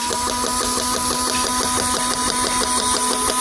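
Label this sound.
electric motor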